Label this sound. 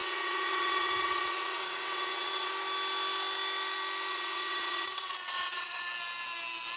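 rotary tool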